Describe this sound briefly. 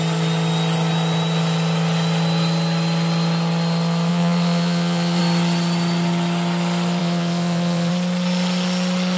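Diesel pickup truck engine held under heavy load on a chassis dynamometer, its pitch climbing slowly in a few steps as the revs build. A faint high whine rises along with it.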